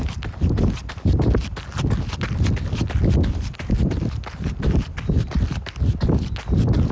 Sound effects > Human sounds and actions
Running on the ground